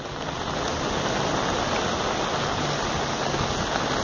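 Steady rain falling on a flooded street, an even hiss of rain on standing water.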